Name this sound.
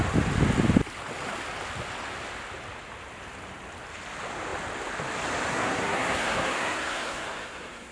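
waves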